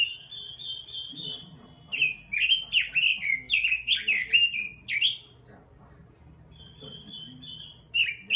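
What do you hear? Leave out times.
Pekin robin (red-billed leiothrix) singing loudly and continuously.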